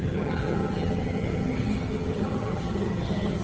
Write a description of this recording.
(binaural) recorded in a church. voices of a large group of French tourists having their lunch in front of the church.